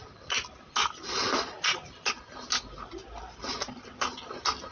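A person chewing a mouthful of tandoori chicken close to the microphone: wet mouth clicks and lip smacks, sharp and irregular at about two a second, with a softer squelch about a second in.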